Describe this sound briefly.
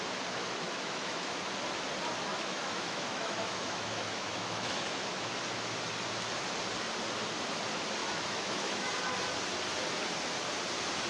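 Heavy rain pouring onto a flooded street, with water running over the pavement as a steady hiss.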